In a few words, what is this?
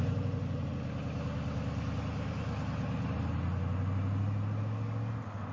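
car engine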